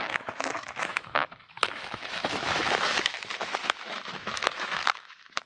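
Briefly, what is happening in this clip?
Bubble wrap and plastic film packaging crinkling and crackling as it is pulled off and cut open.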